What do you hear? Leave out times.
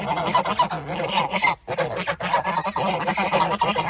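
A flock of domestic geese honking continuously, many calls overlapping.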